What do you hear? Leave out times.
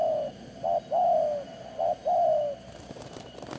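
Spotted doves cooing: short notes, each dropping slightly in pitch, repeated in runs of three or four with brief pauses between runs.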